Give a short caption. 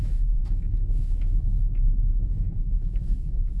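A car driving slowly along a rough dirt road: a steady low engine and road rumble, with scattered small knocks and clicks from the uneven surface.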